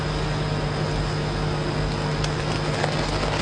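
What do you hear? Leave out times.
Steady electrical hum and hiss with a few fixed tones, the loudest sound throughout, with occasional faint clicks and soft scratching of a calligraphy brush on paper.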